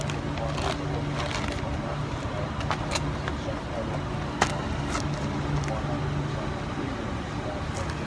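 A plastic bag of frankincense resin and a cellophane-wrapped box of charcoal tablets being handled, giving scattered short crinkles and clicks, with a sharp click about four seconds in. Under it runs a steady low hum with background voices.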